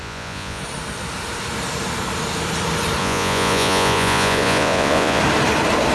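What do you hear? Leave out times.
Thai special express diesel railcar train passing at speed.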